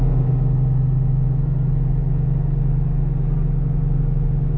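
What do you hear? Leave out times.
Engine of a 1984 Toyota Sunrader, a Toyota 22R four-cylinder, pulling steadily uphill under load, heard from inside the cab.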